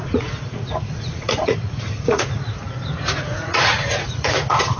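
A metal spoon clinking in a tin milk can as the milk is scraped out, then a spatula scraping and knocking in a wok while stirring. It comes as a scatter of short clicks and knocks, more of them near the end.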